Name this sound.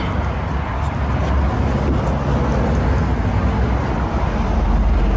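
traffic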